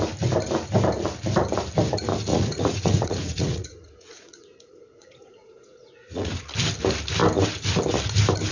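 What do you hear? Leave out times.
Stone roller grinding spices into a paste on a grooved stone slab (sil-batta): rapid gritty scraping and rolling strokes of stone on stone. The grinding comes in three bouts, broken by two short pauses.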